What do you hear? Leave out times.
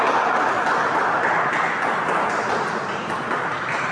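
Spectators applauding in a large, echoing sports hall.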